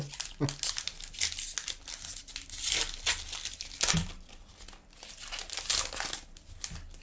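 Plastic wrapper of a hockey trading card pack crinkling and tearing as it is ripped open by hand. The crackling comes in irregular spurts and is loudest twice, around the middle and again later.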